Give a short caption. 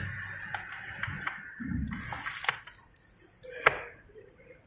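Handling noise from hand assembly: plastic wrap crinkling and light clicks as a small metal bolt is fitted by hand into a fabric-covered part.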